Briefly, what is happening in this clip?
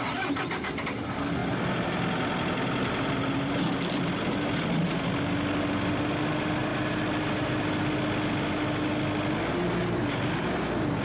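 Mahindra mForce 105S diesel tractor engine running.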